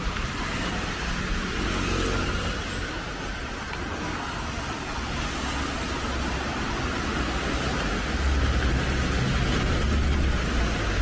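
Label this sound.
siren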